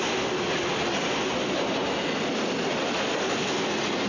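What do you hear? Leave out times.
Intermodal freight train's cars rolling past close by: a steady, loud rattle of steel wheels on rail, with a continuous hum and scattered clicks of wheels over the track.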